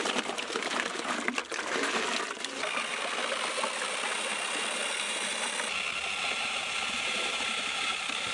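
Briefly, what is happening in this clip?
Ice cubes tipped from a steel plate into a large metal pot of milk, clattering and splashing.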